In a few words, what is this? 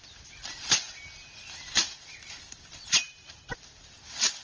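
machete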